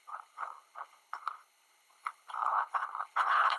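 Hands handling a micro FPV quadcopter frame: a run of short scrapes and small clicks, then longer rubbing and scraping in the second half.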